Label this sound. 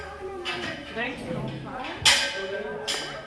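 metal clink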